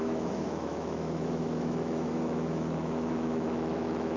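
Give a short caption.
Cessna light aircraft's piston engine and propeller droning steadily in flight, a constant pitched hum with several overtones.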